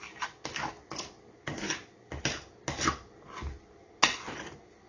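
Hands working soft biscuit dough in a glass mixing bowl: a string of short, irregular rubbing strokes, the sharpest one about four seconds in.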